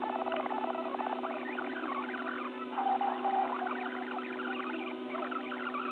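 Fast-forwarded car-interior audio: a steady two-note hum with rapid, high, squeaky chirps and fast ticking over it, all quiet.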